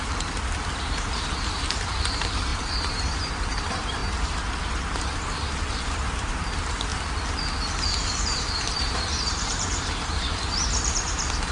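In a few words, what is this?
bird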